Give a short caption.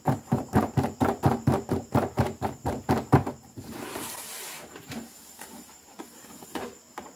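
Cardboard toy box and its plastic-and-card insert being handled and opened.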